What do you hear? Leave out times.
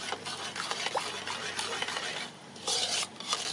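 Metal ladle stirring and scraping around a wok of simmering sauce.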